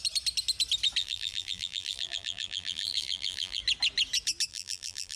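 Lovebird singing a long, unbroken run of rapid, high-pitched chirps, about nine a second.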